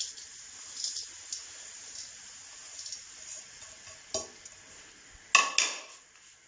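Sugar poured from a plate into hot ghee in a steel wok, with a faint sizzle and a few light clinks. Near the end come two sharp knocks as the plate is emptied against the pan.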